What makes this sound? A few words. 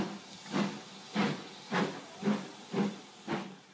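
steam locomotive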